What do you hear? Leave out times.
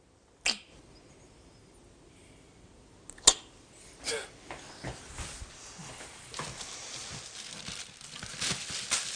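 Kitchen handling noises of knocks, clicks and crinkling as microwave popcorn is got ready.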